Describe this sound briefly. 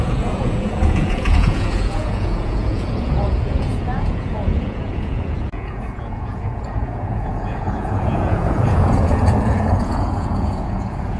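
Tour coaches' diesel engines running as they pass close by, a steady low rumble that swells and fades, over street noise and crowd chatter.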